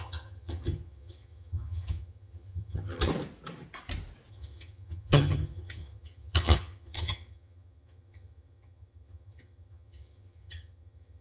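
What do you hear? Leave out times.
Kitchen handling noises: scattered clicks and knocks of things being picked up and set down.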